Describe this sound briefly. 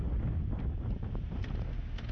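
A 1200 cc motorcycle engine heard from the rider's seat, accelerating out of bends.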